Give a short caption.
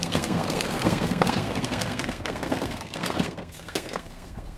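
Food-stall preparation of bungeoppang: steady small clicking, crackling and clattering.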